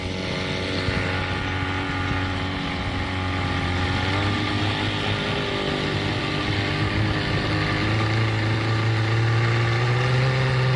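1970 Mercury Merc 110 9.8 hp two-cylinder two-stroke outboard running under way, pushing the boat at speed. The engine note is steady, and the revs rise a little about seven and a half seconds in.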